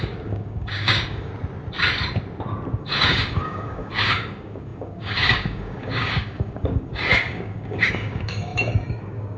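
A person breathing close to the microphone, about one breath a second, while working a tap into its wall fitting by hand. A light metallic clink near the end.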